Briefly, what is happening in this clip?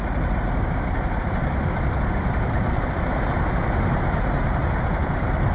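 Diesel engine of a long-hood Peterbilt semi truck with twin stacks running steadily at low speed as the truck pulls a loaded flatbed trailer slowly across a lot.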